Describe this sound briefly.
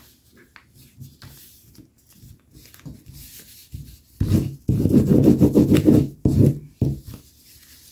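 Sheet of printer paper being folded and creased by hand on a tabletop into an origami waterbomb base: light rustling and rubbing.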